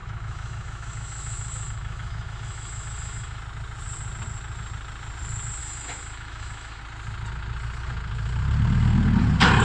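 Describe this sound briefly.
Tractor engine running steadily while it drives a tractor-drawn baler packing rice straw into bales.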